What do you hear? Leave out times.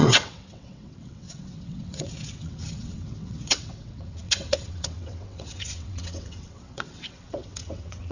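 Scattered clicks, clinks and knocks of hands and a hand tool working on parts in a car's engine bay.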